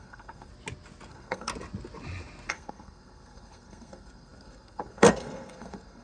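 Scattered metallic clicks and clinks of hand tools and parts being handled under the hood, with one louder clank about five seconds in.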